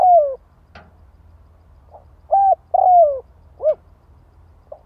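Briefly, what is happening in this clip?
Spotted dove cooing: a short phrase of about three notes.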